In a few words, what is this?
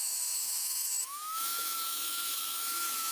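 grinder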